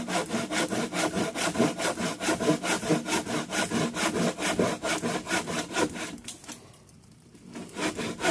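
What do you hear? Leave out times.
Hand saw cutting wood in fast, even back-and-forth strokes, in three runs with short pauses between them.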